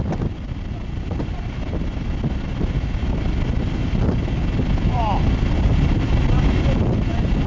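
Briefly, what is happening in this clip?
Regional train running, heard from inside an N-Wagen passenger coach with its window open.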